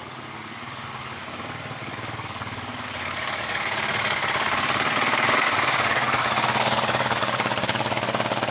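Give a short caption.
Yamaha YZ450 dirt bike's single-cylinder four-stroke engine growing louder as the bike comes in.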